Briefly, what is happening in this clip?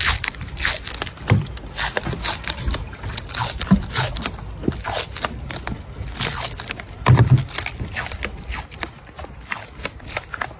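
Clear plastic film and tape being handled and trimmed by hand over a roof-mounted solar panel.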